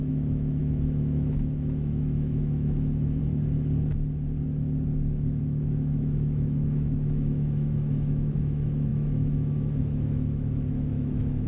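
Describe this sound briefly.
Boat engine running steadily at cruising speed, a constant low drone with rumble, heard from inside the enclosed cabin of a Judge 24 Chesapeake under way.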